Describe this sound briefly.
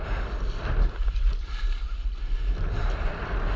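Wind buffeting the camera microphone over choppy sea, with water sloshing and splashing close by.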